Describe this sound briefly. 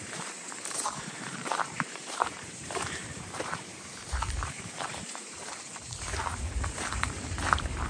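Footsteps crunching on a wood-chip path at an even walking pace.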